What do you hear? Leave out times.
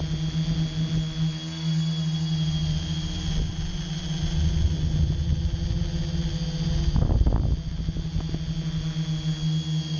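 Flitetest Batbones tricopter's three electric motors and propellers heard from the camera mounted on it: a steady buzzing hum with a high whine above it, stepping in pitch as the throttle changes. Wind rushes over the microphone.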